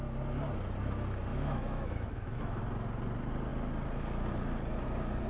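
Motorcycle engine running steadily while riding over a rough gravel dirt road, with a slight change in engine pitch about a second in, under a constant haze of tyre and wind noise.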